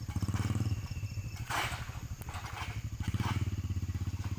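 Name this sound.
motorcycle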